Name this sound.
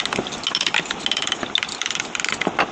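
mallet and chisel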